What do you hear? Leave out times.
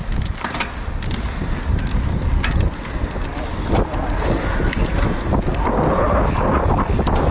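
Bicycle ridden hard over a rough dirt race course, heard from a camera on the bike or rider. Wind buffets the microphone over the rumble of the tyres, and the frame rattles and knocks over bumps again and again.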